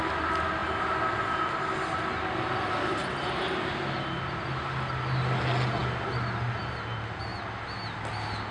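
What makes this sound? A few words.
traffic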